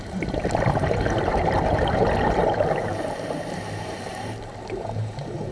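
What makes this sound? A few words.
scuba bubbles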